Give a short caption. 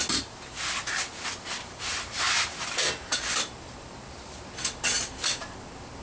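Handling noise from a bent sheet-metal plate held against a wall: short rubs and scrapes with several sharp clicks.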